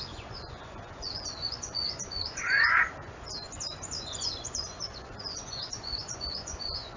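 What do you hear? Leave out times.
Winter forest birdsong: small birds chirping high, quick repeated notes throughout.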